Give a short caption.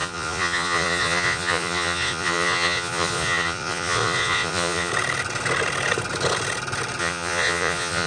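Scroll saw running steadily with a number 3 blade cutting through quarter-inch scrap wood, the cutting noise swelling and easing as the blade works along the curves.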